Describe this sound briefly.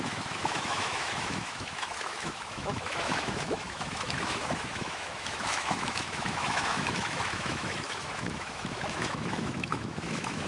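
Wind buffeting the microphone over sea waves washing against shore rocks.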